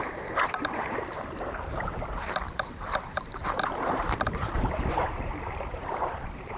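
Small waves lapping at a sandy lake shore, with scattered sharp clicks and a faint high-pitched whine for a few seconds near the middle.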